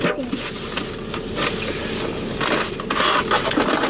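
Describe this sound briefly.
A takeout salad with croutons being shaken in its closed plastic container to mix in the dressing.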